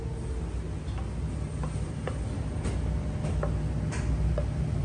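Wooden spoon tapping against a frying pan as stir-fried noodles are pushed out into a bowl: a series of about eight light, irregular clicks over a steady low hum.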